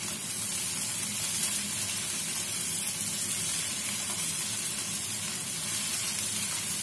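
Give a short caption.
Vegetables sizzling in a hot wok as they are stir-fried with a wooden spatula, with a steady hiss and a few knocks of the spatula against the pan.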